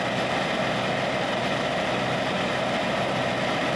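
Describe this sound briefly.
Steady running of farm machinery engines and a seed tender's conveyor while wheat seed pours into the air drill cart's hopper.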